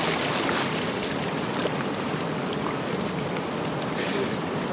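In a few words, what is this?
water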